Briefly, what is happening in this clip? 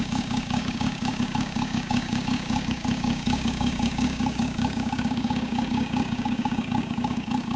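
Saito FG-33R3 three-cylinder radial engine of a large RC model biplane running steadily in flight with a regular pulsing beat.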